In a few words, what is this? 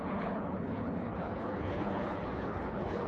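jet airliner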